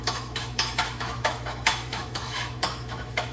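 A metal utensil clinking and scraping against kitchenware in quick, irregular strikes, about four a second, as in stirring or scrambling in a pan or bowl.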